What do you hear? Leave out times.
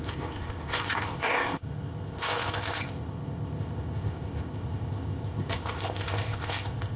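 Aluminium foil takeaway containers being handled as parathas are packed into them.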